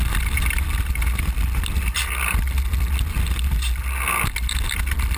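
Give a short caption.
Heavy wind buffeting on the microphone as a mountain bike rides fast down a gravel trail, with scattered knocks and rattles from the bike and its tyres on loose stones.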